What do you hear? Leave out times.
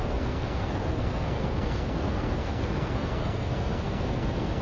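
Steady road and wind noise of a 2018 Nissan Armada driving at speed, a constant low rumble with hiss above it and no change throughout.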